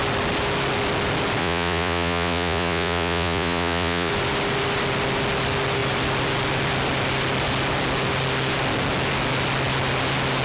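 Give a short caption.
RC model Cessna Skywagon in flight, heard from a camera mounted on the plane itself: a loud, steady rush of wind and propeller with a steady motor hum underneath.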